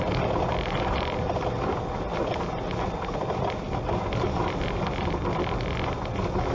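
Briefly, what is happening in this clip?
A vehicle travelling over a rutted dirt road: a steady rumble of tyres on the dirt and gravel and the jolting of the ride.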